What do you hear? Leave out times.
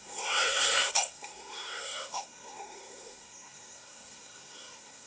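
Baby crying in drawn-out wails.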